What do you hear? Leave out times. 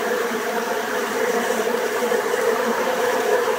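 Steady buzzing hum of many honeybees flying in and out at a hive entrance.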